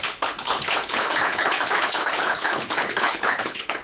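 Audience applauding: many hands clapping in a dense patter that tails off near the end.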